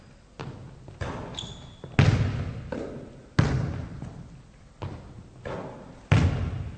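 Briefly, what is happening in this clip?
Basketball bouncing on a hardwood gym floor during shooting practice.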